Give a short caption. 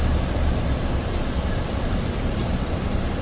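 Steady low rumble of a car heard from inside the cabin as it idles and creeps forward in a drive-thru line.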